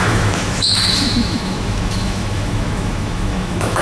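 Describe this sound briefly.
Table tennis ball clicking off the table and bats: a few scattered hits, a pause.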